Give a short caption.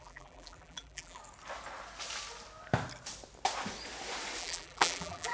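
Tableware at a meal: scattered sharp clinks and knocks, with short bouts of liquid noise between them.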